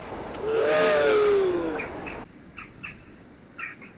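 Birds calling: a loud drawn-out call that rises and falls in pitch for under two seconds, then short high chirps repeating about every half second.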